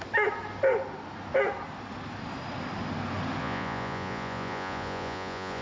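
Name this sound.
bees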